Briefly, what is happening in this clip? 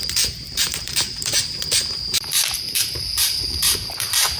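Wood fire crackling: burning logs giving irregular sharp pops and snaps over a steady low bed of noise.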